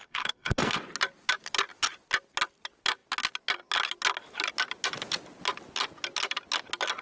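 Deer-rattling antlers clicking and clacking together in quick, irregular strokes, several a second, the rattling used to imitate two bucks fighting.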